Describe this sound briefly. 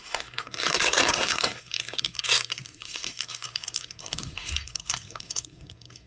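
Plastic snack packaging crinkling in irregular bursts as it is handled and torn open.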